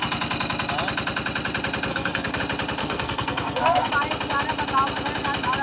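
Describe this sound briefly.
Small river boat's engine running under way, a fast, even knocking beat that holds steady.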